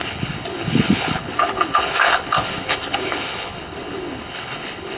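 Sharp metal clinks of bolts and a hand tool against a car's clutch pressure plate during fitting, the two loudest about two and two and a half seconds in, with a softer knock near the one-second mark. A bird coos faintly in the background.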